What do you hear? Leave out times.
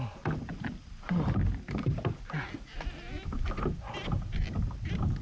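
Water splashing and irregular knocks and clatter around a small fishing boat.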